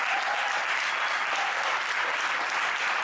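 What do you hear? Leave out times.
Audience applauding steadily in a lecture hall.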